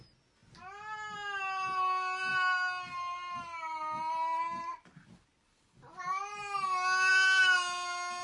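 A cat yowling at another cat: two long, drawn-out calls, the first about four seconds and the second about three, with a short pause between, each held at nearly one pitch.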